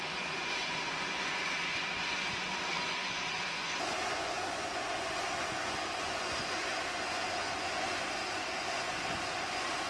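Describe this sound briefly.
Turbofan engines of airliners taxiing at idle, among them a Tupolev Tu-204: a steady jet whine over a continuous rush.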